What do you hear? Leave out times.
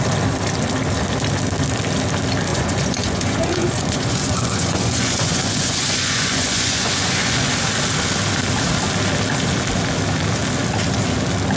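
Wooden chopsticks rapidly beating eggs in a glass measuring jug, a quick run of clicks against the glass.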